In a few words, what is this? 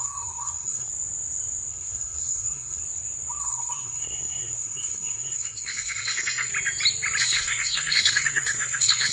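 birds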